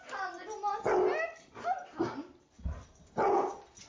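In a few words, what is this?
dog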